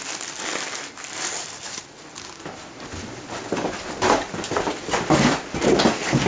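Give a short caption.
Soft rustling and handling noise.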